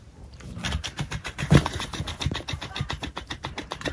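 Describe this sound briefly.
An electric flopping-fish cat toy.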